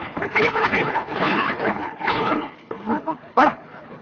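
Voices speaking in film dialogue, fading after about two seconds, with a short sharp knock shortly before the end.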